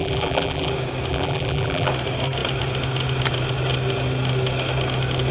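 Steady low mechanical hum with a faint whir that comes and goes: the camera's own lens motor heard through its built-in microphone.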